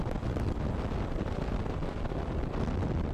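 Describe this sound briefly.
Steady wind rushing over the microphone while riding a Yamaha RX 135 two-stroke motorcycle at highway speed, with the engine running underneath.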